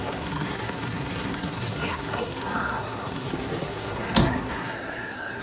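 Van engine idling steadily, with voices around it, and one sharp loud bang about four seconds in.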